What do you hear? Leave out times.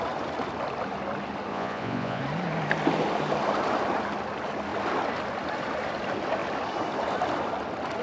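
Small lake waves lapping and splashing against the shore, a steady wash of water sound, with a faint low hum underneath.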